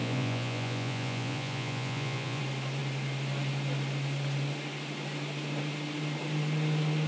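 Boeing 777-300ER's GE90 turbofan starting, heard from inside the cabin: a steady low hum that steps up in pitch about six seconds in as the engine spools up.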